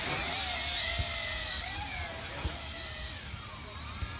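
Tarantula quadcopter's small electric motors and propellers whining in flight, several pitches wavering up and down as the motor speeds change. The whine grows fainter about halfway through.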